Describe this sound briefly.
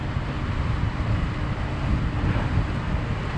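Boat engine running at a steady low drone, with wind buffeting the microphone.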